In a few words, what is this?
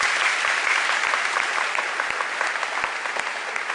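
audience applause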